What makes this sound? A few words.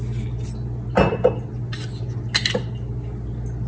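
kitchen utensils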